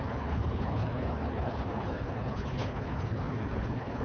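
City street traffic noise: a steady low rumble of engines and passing vehicles, with a brief high squeak a little more than halfway through.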